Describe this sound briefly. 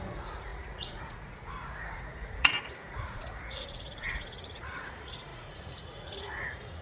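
Crows cawing now and then over a low background rumble.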